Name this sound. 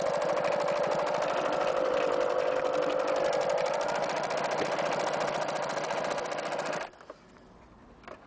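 sewing machine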